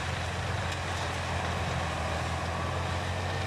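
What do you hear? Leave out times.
John Deere 6190R tractor's six-cylinder diesel running steadily under load, driving a rear-mounted FAE hammer mulcher that shreds brush and branches on the ground.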